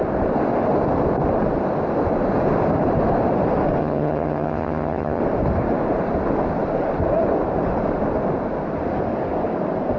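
Rushing river whitewater, a steady wash of noise, with a low rumble of wind on the microphone.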